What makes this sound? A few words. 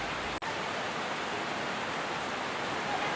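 rain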